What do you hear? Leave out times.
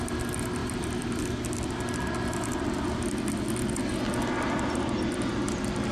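Steady low rumble with a constant hum, typical of a hydroelectric dam's powerhouse and outflow.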